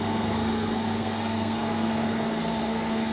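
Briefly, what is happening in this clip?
Steady hum of running industrial machinery: a low drone and a higher steady whine over a broad hiss.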